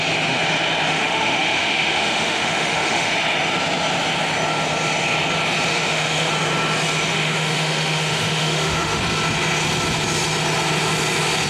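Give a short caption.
An easyJet Airbus A320's twin jet engines running at taxi power as the airliner taxis past: a steady engine noise with several high whistling tones.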